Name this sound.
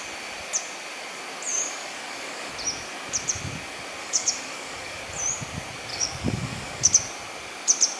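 bird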